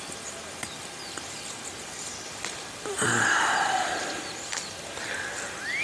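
Basil plants being handled as their flower heads are pinched off by hand. There is soft rustling, a few sharp clicks, and a louder rustle about halfway. Faint bird chirps come near the end.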